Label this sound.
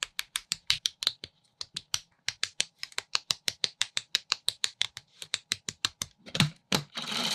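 building bricks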